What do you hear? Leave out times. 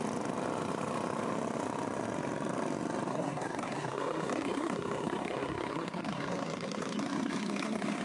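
Racing riding lawn mowers running hard around a dirt track, their small engines making a steady drone whose pitch rises and falls as they rev and pass.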